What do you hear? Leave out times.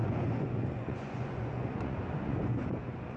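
Strong wind rushing and buffeting over the microphone, with a steady low city rumble underneath.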